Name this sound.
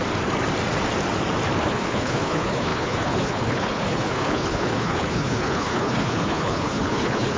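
river rapids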